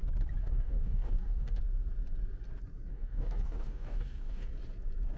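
A Jeep driving over a rough desert dirt track, heard from inside the cabin: a loud, heavy, steady rumble with scattered knocks and rattles.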